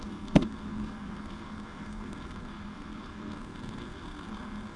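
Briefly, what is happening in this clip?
Steady low electrical hum.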